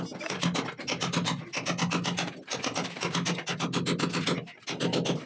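Hammer driving a steel chisel into a brick wall, chipping brick and mortar with fast, even blows, several a second.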